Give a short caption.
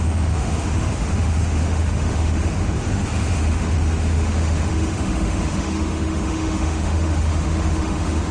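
Hewescraft 290 Adventurer's outboard motor running steadily with the boat underway, heard inside the pilothouse as a constant low drone over a broad rushing noise.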